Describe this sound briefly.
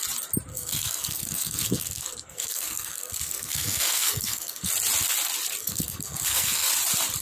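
Plastic courier mailer bag rustling and crinkling in the hands as it is torn open and a clear-plastic-wrapped package is pulled out, with many short crackles throughout.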